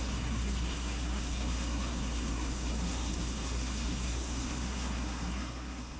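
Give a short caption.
EZ Boardwalk 40 bandsaw mill running steadily, its engine driving the band blade through a softwood log.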